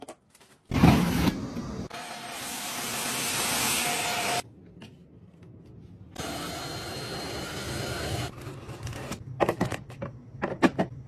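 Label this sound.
vacuum cleaner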